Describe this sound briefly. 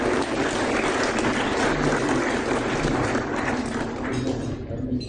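Audience applauding.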